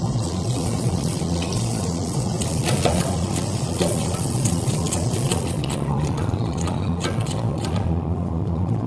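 Water running steadily from a tap into a sink, with light splashes as hands are washed under it.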